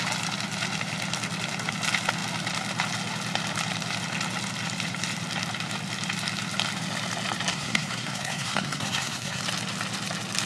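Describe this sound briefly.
A burning wood-frame house crackling and popping in many small, irregular snaps, over the steady low hum of an idling engine.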